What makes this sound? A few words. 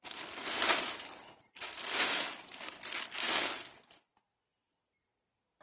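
hay bale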